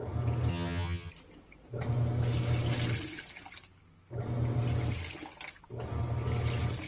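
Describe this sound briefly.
Panasonic 16 kg top-load washing machine agitating a full load in its duvet wash cycle.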